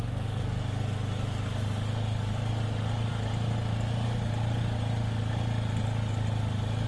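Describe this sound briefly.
Side-by-side off-road vehicle's engine running steadily as it drives along a dirt trail, heard from inside the cab: an even, low drone with road noise.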